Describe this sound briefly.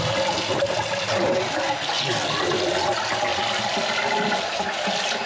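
Greasy water draining steadily out of a stainless steel kitchen sink in a whirlpool, now that the grease clog has been cleared.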